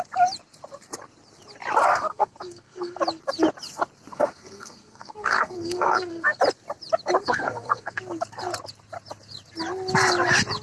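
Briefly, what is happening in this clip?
A flock of Pekin bantam chickens clucking as they feed, in short calls that come and go. Many short clicks are scattered throughout.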